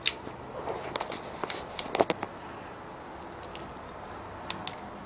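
Scattered light clicks and taps of a precision screwdriver and fingers working a small metal bracket off a laptop graphics card: a quick run of clicks in the first half, then two more near the end.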